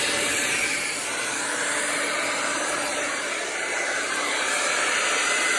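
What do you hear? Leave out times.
Handheld hair dryer running on its cool setting: a steady rush of blown air with a faint high whine, swelling and easing as it is moved around.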